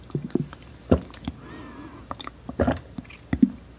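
Close-up mouth sounds of sipping from the curved spout of a glass 'bird glass' drinking vessel full of colored jelly balls: short wet clicks and gulps every half second or so, with a brief wavering whistle-like tone about halfway through.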